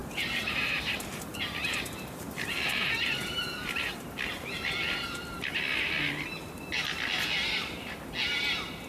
Wedding, Berlin, Germany - Foxes playing!
Foxes make some pretty bloodcurdling sounds. These were out of sight down in the railway cutting, but attracted listeners nevertheless.